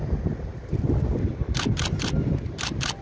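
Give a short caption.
Camera shutters clicking in quick bursts.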